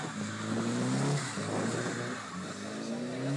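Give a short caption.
Nissan 180SX drifting, its engine revving up and down over and over as the throttle is worked.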